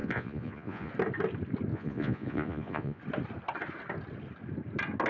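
Wind buffeting the microphone on a small fishing boat at sea, with water sounds and scattered short knocks, the loudest a pair about four and a half seconds in.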